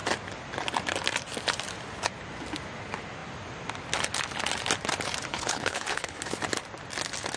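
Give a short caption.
Koala's March biscuit packaging being opened and handled: the plastic wrapper crinkles in many short, irregular crackles.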